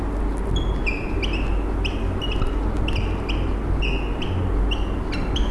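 Marker squeaking on a whiteboard while writing words: a dozen or so short, high squeaks, each about a quarter of a second, coming in an uneven run.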